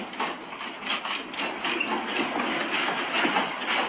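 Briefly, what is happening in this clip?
Objects and fittings in a room rattling and knocking as the building shakes in a strong earthquake: a steady clatter dense with sharp knocks.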